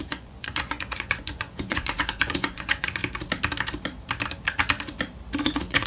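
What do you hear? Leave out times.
Typing on a Royal Kludge RK96 mechanical keyboard fitted with Gateron Red linear switches: a dense, continuous run of key clacks.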